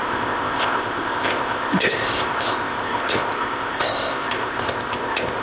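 Metal spatula clinking and scraping against a metal wok as potato fritters are turned, over a steady sizzle of frying. About ten sharp clinks come between a half and five seconds in, the loudest about one and a half seconds in with a brief metallic ring.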